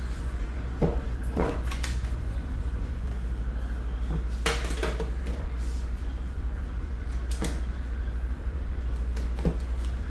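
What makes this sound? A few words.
metal tin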